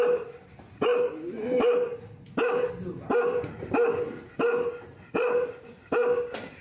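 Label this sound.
dog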